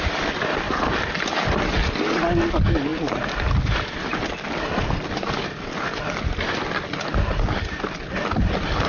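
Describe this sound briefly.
Mountain bike climbing a loose, wet rocky dirt road: tyres crunching over stones, with many irregular knocks and rattles from the bike as it jolts over the rocks.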